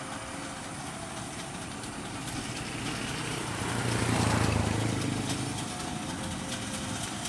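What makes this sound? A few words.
combine harvester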